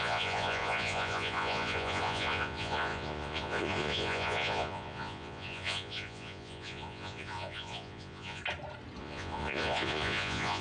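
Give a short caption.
Water running from a kitchen tap into a stainless steel sink, splashing as a milkfish is rinsed under it, with repeated scraping and knocking of a cleaver scaling the fish on a cutting board.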